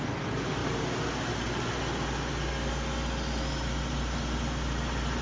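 Tracked excavator's diesel engine running steadily as a low, even hum, over the rush of muddy water flowing down a landslide channel.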